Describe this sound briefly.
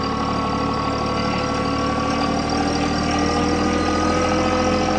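TYM T264 compact tractor's diesel engine running steadily while the tractor pulls a seed planter at a crawl.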